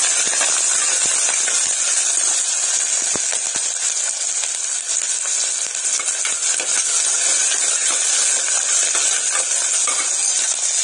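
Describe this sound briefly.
Chopped onion, green chillies, garlic and curry leaves sizzling in hot oil in a stainless steel pressure cooker, with a steel spoon stirring and scraping against the pan. A few clinks and a short gap come first.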